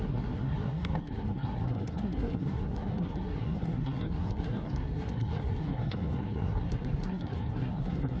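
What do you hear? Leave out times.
Steady wind rumble on a camera microphone while riding a bicycle along a road, with road traffic going by.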